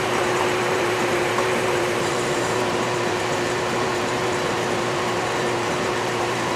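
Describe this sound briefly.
Metal lathe running under a cut, the tool plunge-cutting and feeding back and forth to neck a 5/8-inch round bar down to 5/16-inch diameter. A steady machine hum with one constant tone runs under a rough, hissy cutting noise.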